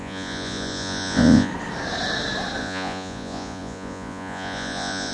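Pit bull snoring in its sleep: one short, loud snort about one and a half seconds in, with quieter breathing around it.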